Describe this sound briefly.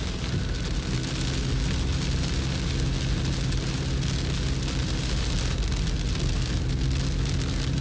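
Heavy rain pelting a moving car's roof and windshield, heard from inside the cabin over the low noise of the car and its tyres on the wet road.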